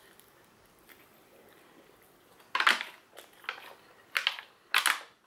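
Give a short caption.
Aluminium foil takeaway-tray lid crinkling and crackling in the hands.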